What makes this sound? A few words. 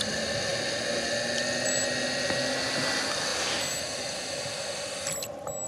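electric fishing reel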